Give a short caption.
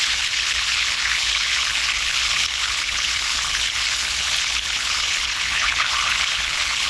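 Flour-dredged chicken pieces shallow-frying in shortening in a cast iron skillet: a steady, loud sizzle of bubbling grease. The pieces are nearly done and getting pretty brown.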